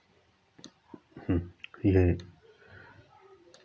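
A few scattered computer mouse clicks, with two brief bits of a man's voice between them, one and a half to two and a half seconds in.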